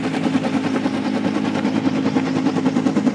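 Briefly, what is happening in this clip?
An engine running steadily with a fast, even pulsing beat over a constant hum.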